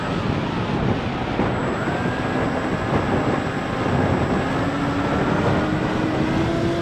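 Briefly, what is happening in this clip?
Wind rushing over a Bixler 3 RC plane's onboard camera in flight, with the whine of its electric pusher motor wavering in pitch.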